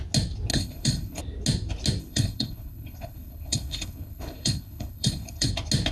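Light metal clicks, irregular at about three a second, from the governor arm and throttle linkage of a Honda-clone four-stroke engine being worked back and forth by hand. The stiff governor linkage is freeing up.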